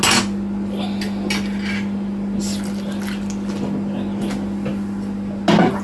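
Kitchen clatter as a plastic mixing bowl and glass measuring jug are handled on the countertop: two sharp knocks at the start, a few faint ticks, and a louder knock near the end, over a steady low hum.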